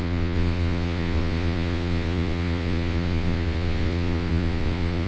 Wai'ao, Toucheng Township - Sound of the waves
Sound of the waves, Binaural recordings, Zoom H4n+ Soundman OKM II
Yilan County, Taiwan, 8 November